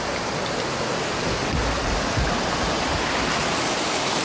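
Rushing water of a small waterfall and fast, rocky river: a steady, even rush, with a brief low thump about two seconds in.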